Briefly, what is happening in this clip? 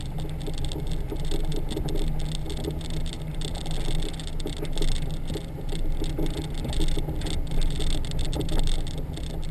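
Honda Gold Wing motorcycle towing a trailer along a street, heard from the trailer: a steady low rumble of engine and road with the trailer and camera mount rattling.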